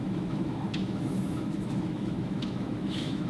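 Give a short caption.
Chalk tapping and scraping on a chalkboard a few times as a diagram is drawn, over a steady low rumble.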